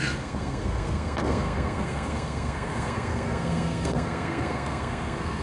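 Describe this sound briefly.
Three short, sharp knocks from handling a parked car's body and doors.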